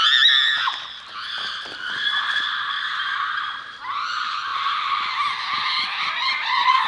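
A person screaming: three long, loud, high-pitched screams, each held for a second or more. The pitch wavers through each scream.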